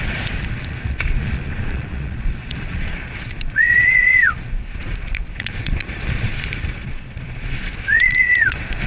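Two short whistles a few seconds apart, each sliding up onto a held, level note and dropping off at the end: a falconer whistling to call a Harris hawk back to the glove. Wind rumbles on the microphone underneath.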